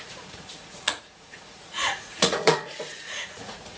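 Kitchen clatter: a metal mixing bowl and utensils being handled on a countertop, with a sharp click about a second in and two louder clanks about two and a half seconds in.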